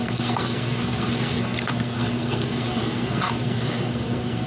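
A few faint small clicks and taps as fingers move small servo screws about on a sheet of paper, over a low steady room hum.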